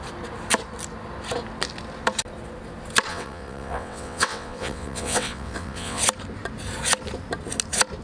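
Cleaver chopping through raw pumpkin and knocking on a wooden cutting board, in irregular sharp chops a little over one a second.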